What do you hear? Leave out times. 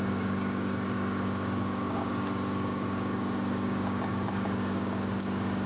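Ultra-low-temperature LCD freezer separator running: a steady mechanical hum from its refrigeration compressor.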